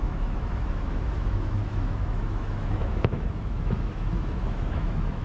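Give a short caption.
Distant fireworks going off.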